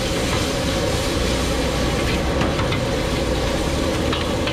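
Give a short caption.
Noodles sizzling in a wok over a gas wok burner, with a steady rush of the flame underneath. A metal ladle scrapes and clinks against the wok throughout as the noodles are stir-fried.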